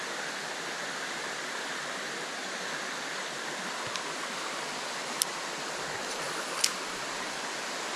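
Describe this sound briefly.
Steady rushing of a small mountain creek's flowing water.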